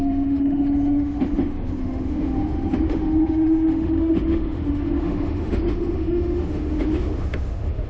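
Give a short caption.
Enoshima Electric Railway electric train running, heard from inside the car: a steady low rumble with wheel clicks over the rail joints.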